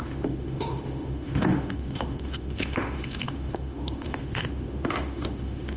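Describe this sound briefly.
Close-miked eating of baked chicken and vegetables: chewing and wet mouth sounds, with scattered sharp clicks of cutlery on a plate over a steady low hum.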